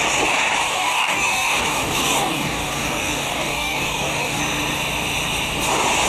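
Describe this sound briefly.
Fire hose nozzle spraying a water stream onto a burning car: a continuous rushing, splashing hiss of water striking the hot metal and flames, broken by brief dips a few times.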